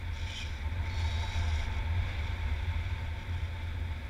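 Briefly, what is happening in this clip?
Wind buffeting the camera microphone of a paraglider in flight: a steady low rumble of airflow that swells in gusts a few times.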